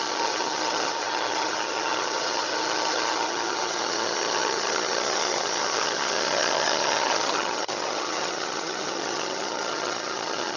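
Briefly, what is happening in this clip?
Vehicle engine running steadily while driving at road speed, its pitch shifting a little a couple of times, over a steady haze of road and wind noise.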